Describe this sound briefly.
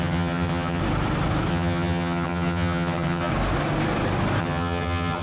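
Car engines idling across several short clips.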